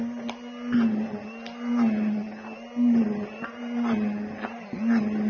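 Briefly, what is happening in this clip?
Hand-held immersion blender running in thick cupcake batter.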